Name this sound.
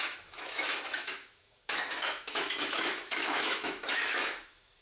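marble run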